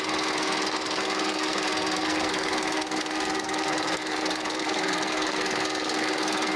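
35 mm film projector running: a steady, rapid mechanical clatter from the film-transport mechanism over a constant hum.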